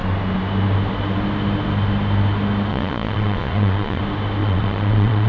Ruzafa, Valencia, Valencia, España - Tren Diesel
Tren Diesel en estación de Valencia. Luhd binaural